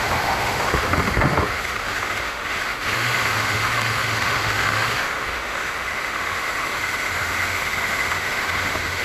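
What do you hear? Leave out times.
A vehicle engine running steadily, its low hum shifting in pitch a few times, under a constant high drone.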